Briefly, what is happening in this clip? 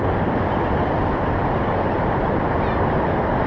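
Ocean surf breaking and washing up a sandy beach: a steady, unbroken rush with a low rumble.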